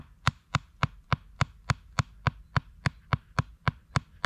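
Sharpened wooden stake being driven into the ground by a rapid, even run of knocks, about three and a half strikes a second, some sixteen in all.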